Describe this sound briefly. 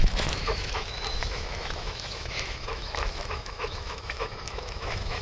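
Footsteps and a leashed dog's paws on a paved road.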